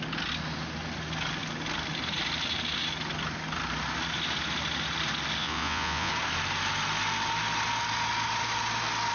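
Kubota combine harvester's engine running steadily. About five and a half seconds in, its note shifts and a steady high whine comes in.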